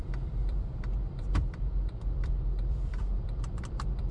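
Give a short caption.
Steady low hum of a car idling while parked, heard from inside the cabin.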